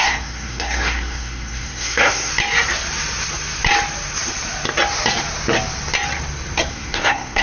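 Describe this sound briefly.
Metal spatula scraping and clacking against a wok in irregular strikes, each with a short ring from the wok, over a light sizzle as minced frog meat is stir-fried in a little water and oil.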